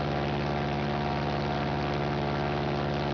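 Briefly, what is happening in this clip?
Jacobs R-755 seven-cylinder, air-cooled radial aircraft engine running loud and steady on a ground-run stand, its propeller turning.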